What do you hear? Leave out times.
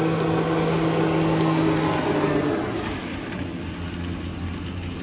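Vehicle engines running, with metallic clinking of hose fittings as air lines are connected to a trailer's tire-inflation hubcap.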